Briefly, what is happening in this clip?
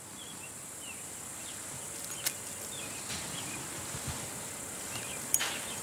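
Woodland ambience fading in: scattered short bird chirps over a steady high insect hum, with a few sharp clicks.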